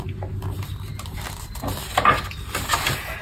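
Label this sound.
paper page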